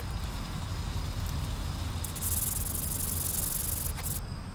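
120-grit sandpaper scratching over a motorcycle wheel hub. A dry, hissing rasp starts about halfway through and cuts off sharply near the end, over a steady low rumble.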